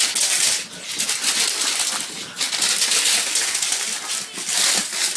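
Puppies scampering over sheets of newspaper, the paper rustling and crinkling under their paws in uneven spurts.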